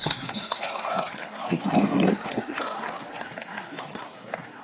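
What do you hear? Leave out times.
Football crowd and sideline voices shouting and cheering over one another.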